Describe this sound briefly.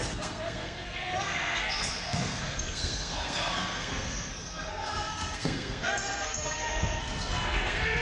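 Futsal match play on a wooden court: the ball being kicked and bouncing off the floor in short knocks, with players calling out. It all echoes through a large sports hall.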